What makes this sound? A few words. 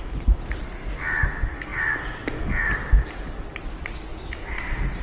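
bird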